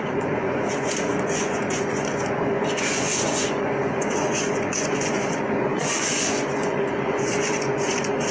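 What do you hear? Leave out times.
Hands smoothing and pressing a wet paste of coarse salt and whipped egg white over meat: soft rubbing, with a few brief scratchy rustles.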